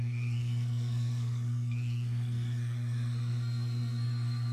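Small rotary tool fitted with a 1.5 mm drill bit running at high speed, ready to drill thin brass tubing. Its whine climbs, dips about two seconds in, then settles at a steady high pitch.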